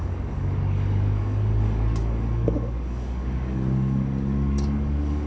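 A steady low motor hum whose pitch shifts up a little partway through, with a few light ticks and taps as eggplant slices are handled.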